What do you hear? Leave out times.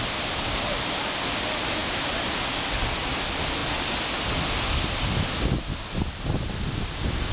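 Waterfall pouring into a rock pool close by: a loud, steady rush of falling water, with wind rumbling on the microphone.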